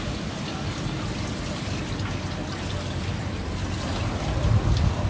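Water trickling and pouring steadily, with a low rumble that swells about four and a half seconds in.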